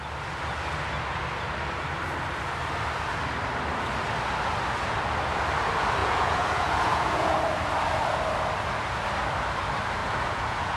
Sound effects > Vehicles
A stereo recording of a busy suburban highway in Northern Virginia - Rt. 66 at rush hour. The mics were about 50m away, though I'd like to get closer. I always found the noise of this highway enchanting.